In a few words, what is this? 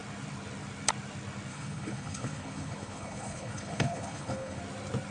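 mouse click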